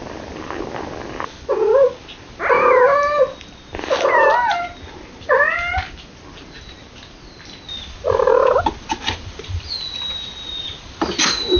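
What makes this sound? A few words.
cat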